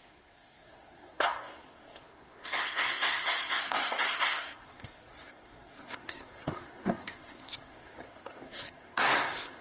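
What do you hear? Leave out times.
Kitchen handling noises: scattered knocks and clinks of dishes and utensils.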